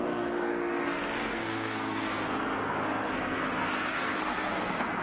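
A passing vehicle: a rushing noise that swells to a peak about four seconds in, then fades away.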